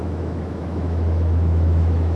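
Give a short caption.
Pacific surf breaking and washing on a sandy beach.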